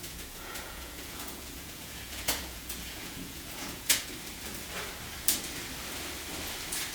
Vank, Arménie - Praying in the monastery
After a terrible storm, some farmers went on the top of this volcano. There's a monastery and they came to pray. This recording is the time they pray inside the church. As you can hear, there's no celebration. They simply light candles and say good words to the holy virgin. Their manner to pray is completely simple.
Armenia, September 2018